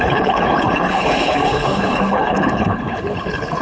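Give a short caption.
Underwater sound of a scuba diver breathing through a regulator.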